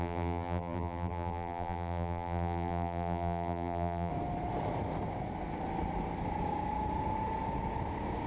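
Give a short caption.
Racing kart engine heard close up from the kart itself, running hard at full race pace.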